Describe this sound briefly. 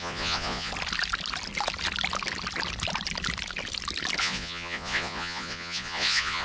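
Muddy water splashing and sloshing, dense and irregular with many small splats, as hands work through the mud.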